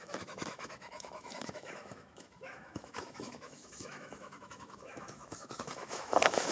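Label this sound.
dog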